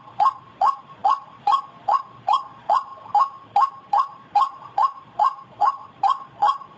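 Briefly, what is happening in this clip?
White-breasted waterhen calling its monotonous 'ruak-ruak'.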